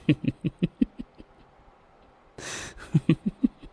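Someone laughing hard: two quick runs of short 'ha' pulses, about six a second, with a sharp breathy gasp between them.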